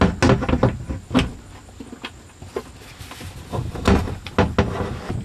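Scattered clicks and knocks of a plastic solar charge controller being handled and fitted against a thin wooden wall panel, with sharper taps about half a second, a second and a half, and four seconds in.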